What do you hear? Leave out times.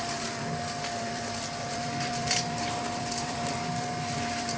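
Corded electric Toro Ultra blower vac running in vacuum mode with a steady whine, sucking up dry leaves and sticks, which crackle through it with frequent sharp clicks.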